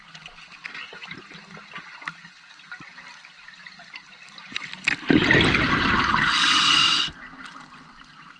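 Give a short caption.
Scuba diver breathing through a regulator underwater.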